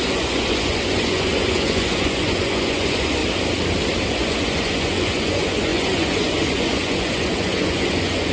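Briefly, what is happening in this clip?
Steady, even rumble and hiss of distant engine noise.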